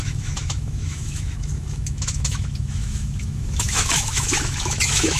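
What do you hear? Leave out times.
A steady low rumble throughout.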